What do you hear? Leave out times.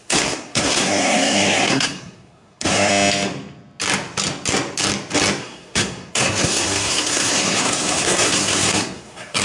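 AC stick-welding arc crackling and sputtering over a steady low buzz.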